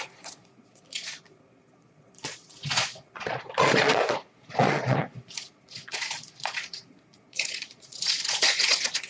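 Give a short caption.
Upper Deck hockey card packs being torn open by hand: wrappers ripping and crinkling in irregular bursts, with cards and wrappers shuffled between rips.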